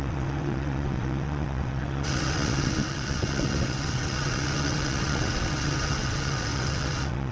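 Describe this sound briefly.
A crane's engine runs with a steady low rumble.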